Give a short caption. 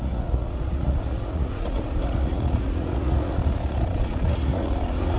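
Beta Xtrainer 300 two-stroke single-cylinder dirt bike engine running at low revs on a rough trail, its pitch wavering up and down with the throttle.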